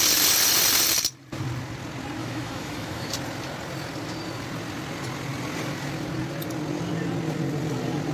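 A pneumatic impact wrench runs in one burst of about a second, spinning down a nut beside the clutch of a Honda CG 125 engine. After it, a steady low workshop hum with a few faint clinks of tools.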